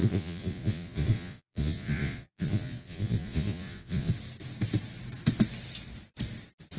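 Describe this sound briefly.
Typing on a computer keyboard: a run of irregular key clicks with short pauses between bursts.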